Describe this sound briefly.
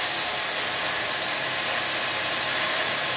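A few light knocks of handling.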